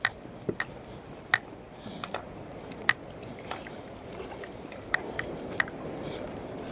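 Small boat under way on the water: a steady wash of water with irregular sharp clicks and knocks, a few each second.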